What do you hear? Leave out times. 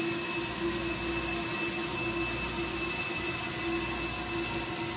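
Norfolk and Western Class J 611 steam locomotive hissing steam loudly while its brass bell rings steadily.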